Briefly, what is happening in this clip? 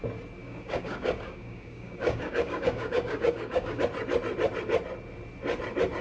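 Chinese cleaver mincing garlic on a cutting board.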